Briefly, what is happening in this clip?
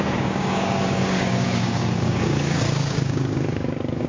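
Racing motorcycles climbing a hill-climb course one after another, engines revving hard and passing close, the engine note rising and falling as each bike comes up and goes by.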